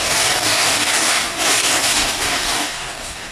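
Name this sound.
plastic bag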